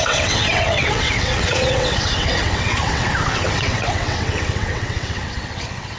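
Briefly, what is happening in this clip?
Birds chirping and calling over a steady low rumble.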